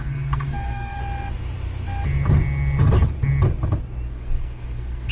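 Trinus 3D printer's stepper motors whining and buzzing in short moves, with a few louder knocks about two and a half seconds in, then going still. The printer halts on its own right after a print is started, the fault the owner keeps running into.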